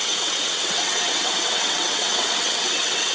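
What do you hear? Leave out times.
Steady high hiss of rainforest ambience, an even insect drone with no distinct calls; the hornbills are silent.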